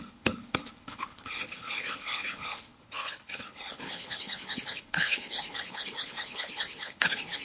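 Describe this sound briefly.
A utensil stirring and beating a thick, creamy sauce in a wooden bowl, scraping against the wood in rapid, steady strokes.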